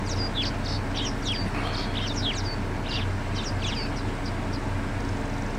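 Wild birds chirping, many short quick calls one after another, over a faint steady low hum.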